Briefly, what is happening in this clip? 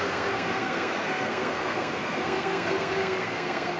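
Colored toilet paper machine speeding up.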